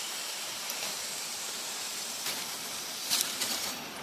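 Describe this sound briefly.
Steady whirring hiss of a Plarail toy train's small battery-driven motor running on after a derailment, with a few light plastic clicks.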